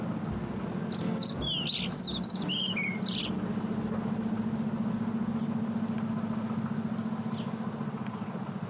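Birds chirping in a quick run of high calls between about a half and three seconds in, over a steady low hum with a fast even pulse. Everything cuts off suddenly near the end.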